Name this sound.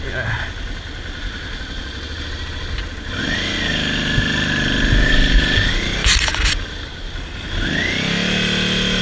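motorcycle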